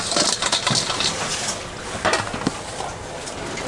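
Cooking utensils clattering and tapping in quick succession, then one sharp knock a little over two seconds in.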